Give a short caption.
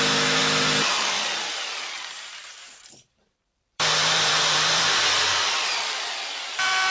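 Corded jigsaw cutting wood in three short bursts, roughing out a guitar fretboard blank; after each burst the motor winds down with a falling whine.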